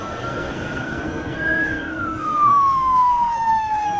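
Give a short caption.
Emergency vehicle siren in a slow wail.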